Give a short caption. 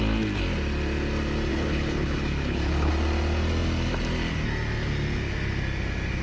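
Honda CRF250L's single-cylinder engine under way on a dirt road.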